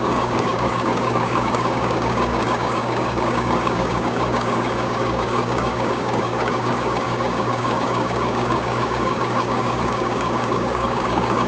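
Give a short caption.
Metal lathe running steadily, spinning a cut ring of steel ATV rim while a ball-bearing roller in the tool post presses on its edge to flare it outward cold, metal spinning without heat. A steady mechanical whir, even in level throughout.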